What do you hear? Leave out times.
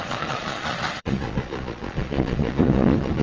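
Steam locomotive hauling a train, its wheels clattering in a rapid rhythm over the rail joints.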